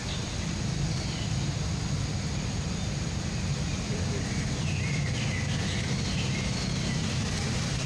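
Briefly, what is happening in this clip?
Outdoor ambience: a steady low rumble under a hiss.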